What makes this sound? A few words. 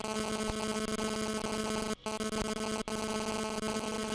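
PA system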